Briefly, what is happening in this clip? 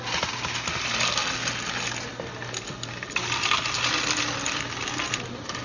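Steady low hum of café equipment, with a few light clicks and knocks and a stretch of rustling hiss as drinks are handled and topped at the counter.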